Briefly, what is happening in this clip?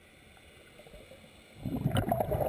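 Scuba regulator breathing underwater.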